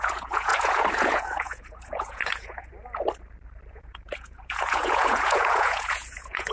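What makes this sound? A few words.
water splashing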